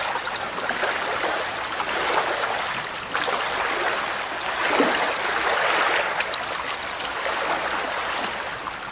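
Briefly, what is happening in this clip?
Mountain stream running: a steady rush of flowing water with gurgles, swelling and easing in strength.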